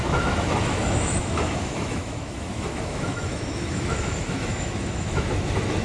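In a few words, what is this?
commuter train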